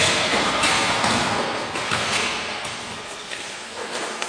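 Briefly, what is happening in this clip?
Several volleyballs being passed, caught and dropping onto a wooden gym floor: irregular, overlapping thuds with an echo of a large hall.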